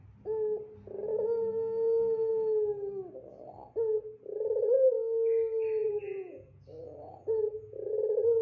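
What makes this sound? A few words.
dove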